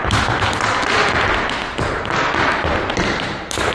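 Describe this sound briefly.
Irish dance hard shoes striking a hard floor.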